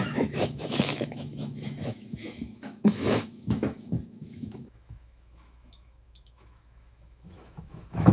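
A cat falls into a filled bathtub: loud splashing and churning water starting about two-thirds of the way in and running for about two seconds.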